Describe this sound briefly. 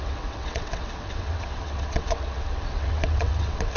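Computer mouse clicking, about eight short sharp clicks at uneven intervals, over a low steady hum.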